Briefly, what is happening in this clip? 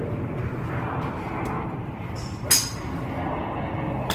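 Golf club striking a ball off a driving-range mat.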